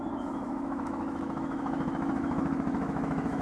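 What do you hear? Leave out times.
Helicopter approaching, its engine and rotor growing steadily louder.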